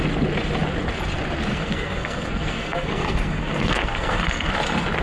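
Steady rumbling noise of bicycles rolling over a dirt trail, with wind on the microphone and a few light clicks and rattles about two and a half and three and a half seconds in.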